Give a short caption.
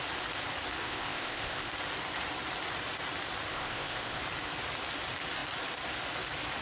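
Minced meat sizzling as it fries in oil in a wok-shaped pan: a steady frying hiss with scattered small pops and crackles.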